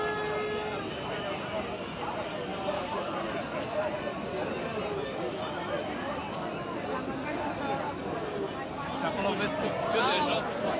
9th day of protests by Romanians dissatisfied with the president.
Romania